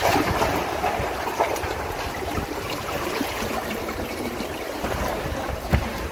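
Seawater sloshing and trickling among rocks in a tide-pool crevice, with a single light knock about five and a half seconds in.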